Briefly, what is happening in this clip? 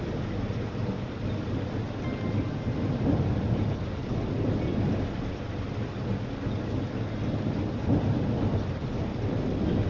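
Steady rain falling on a surface: a dense, even hiss with most of its weight in the low range, swelling and easing a little throughout.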